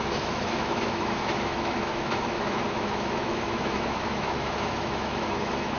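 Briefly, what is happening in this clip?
Steady droning hum over a constant hiss, unchanging throughout, with a few faint ticks.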